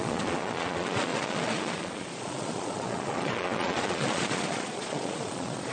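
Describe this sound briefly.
Ocean surf.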